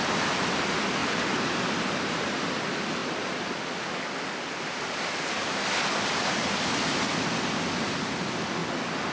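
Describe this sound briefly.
Heavy surf on a shore at high swell.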